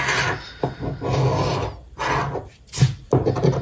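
A coin-style scratcher rasping across the coating of a scratch-off lottery ticket on a wooden table, in a series of short strokes with brief pauses between them.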